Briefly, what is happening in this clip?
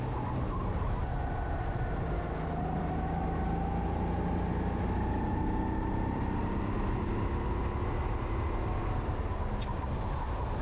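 Kart engine heard onboard at racing speed.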